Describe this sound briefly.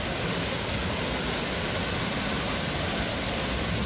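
Benang Stokel's twin waterfalls pouring onto the rock pool below: a loud, steady rush of falling water with a deep rumble underneath.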